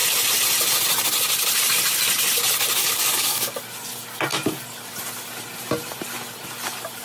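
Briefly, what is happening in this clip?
Medium-texture brush scrubbing foamy cleaning solution into a sneaker's leather upper.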